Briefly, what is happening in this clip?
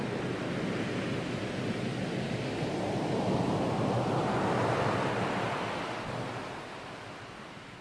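A rushing noise like surf or wind.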